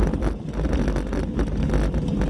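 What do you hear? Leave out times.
Steady, loud wind rushing over the microphone of a camera on a road bicycle being ridden at speed, buffeting unevenly throughout.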